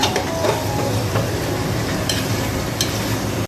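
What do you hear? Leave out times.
Mutton pieces sizzling and frying in an aluminium pressure cooker while a steel ladle stirs them, the ladle clinking and scraping against the pot many times.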